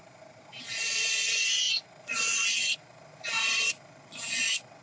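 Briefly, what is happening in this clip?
Kupa Manipro electric nail drill (e-file) running with a steady motor hum.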